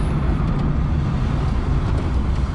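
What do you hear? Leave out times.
VAZ-2109 (Lada Samara) driving in traffic, heard from inside the cabin: a steady low engine drone and road rumble.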